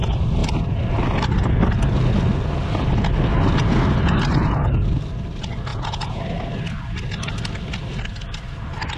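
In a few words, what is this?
wind noise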